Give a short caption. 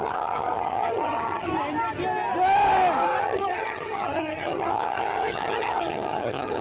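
A crowd shouting over one another during a street scuffle, many raised voices at once with no single voice clear.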